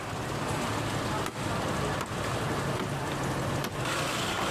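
Thin roti dough smacking against a stainless-steel counter as it is stretched out: four sharp slaps, starting about one and a half seconds in, spaced a little under a second apart. Under them is a steady hum of street traffic, which grows louder near the end as a vehicle passes.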